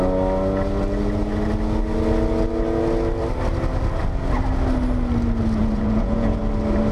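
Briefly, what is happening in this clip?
Porsche 930 Turbo's turbocharged air-cooled flat-six heard from inside the cabin, pulling hard on track.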